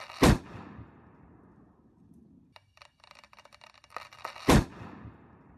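Two loud bangs about four seconds apart, each a soccer ball bursting from over-inflation, with a short ringing decay; a run of sharp clicks comes before each bang.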